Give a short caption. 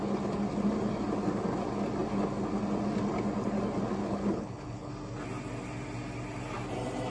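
Fully automatic coffee machine making a caffe latte.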